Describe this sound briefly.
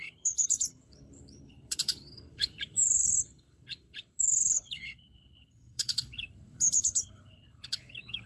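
Cyornis blue flycatcher (tledekan) singing.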